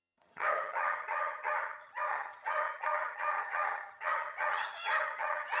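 Great Dane puppy barking in a rapid, steady string of short barks, more than a dozen of them at about three a second, starting about half a second in, with a few higher yelps mixed in near the end.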